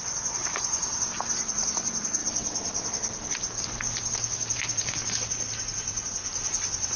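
Steady high insect trill, a fast, even pulsing that runs on without a break, with scattered light clicks over it, the sharpest about four and a half seconds in.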